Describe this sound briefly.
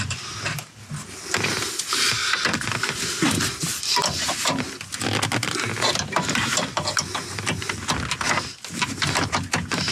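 Small hard parts clicking, rattling and knocking in quick irregular succession as a fitting is handled and prised at, trying to work loose a piece that is fixed in place.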